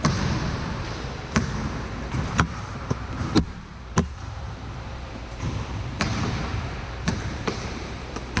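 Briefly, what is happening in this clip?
A basketball bouncing on a court in uneven runs of sharp, single bounces, with players' voices now and then.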